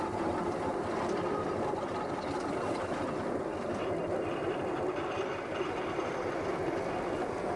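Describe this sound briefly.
Steady mechanical whirring and clicking of small running model machinery, like gears and mechanisms turning without a break.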